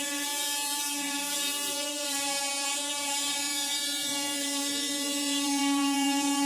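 Electric drill motor running steadily at full speed, a constant high-pitched hum with many overtones.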